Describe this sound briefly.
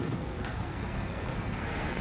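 Steady road traffic noise in a town street.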